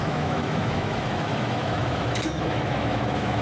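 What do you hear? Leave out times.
Heavy diesel truck engine idling steadily.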